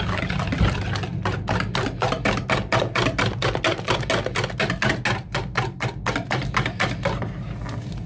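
Metal balloon whisk beating eggs in a ceramic bowl: a fast run of clicks as the wires strike the bowl, about five strokes a second. It stops about seven seconds in.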